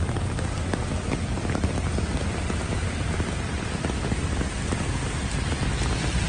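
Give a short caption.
Heavy rain falling steadily on wet pavement and road, a continuous hiss, with a low rumble of city traffic underneath.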